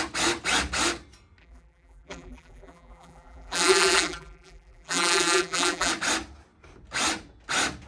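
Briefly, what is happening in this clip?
Schwartmanns Beady cordless beading machine, driven by a Makita drill motor, rolling a swage into 0.8 mm galvanized sheet-steel band in short trigger pulses. The motor spins up and stops again and again.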